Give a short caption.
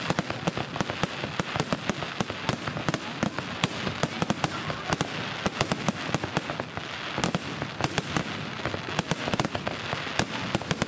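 Aerial fireworks bursting in a dense, continuous barrage.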